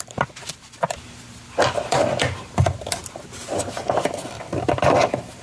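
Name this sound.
plastic cutting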